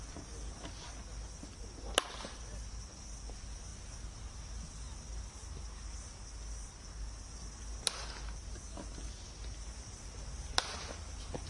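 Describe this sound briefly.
Cricket bat striking a ball in the practice nets.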